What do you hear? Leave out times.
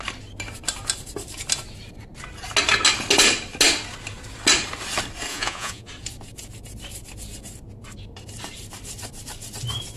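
Small stiff brush scrubbing softened paint off an aluminium Yamaha RX-King engine cover, in short spells of rubbing.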